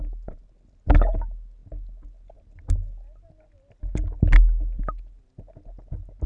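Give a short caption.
Pond water heard muffled from underwater through a camera's waterproof housing: a low sloshing rumble with frequent irregular sharp clicks and knocks against the housing.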